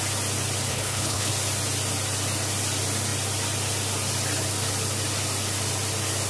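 Steady hiss with a constant low hum underneath: the running noise of aquarium tank equipment, pumps and moving water.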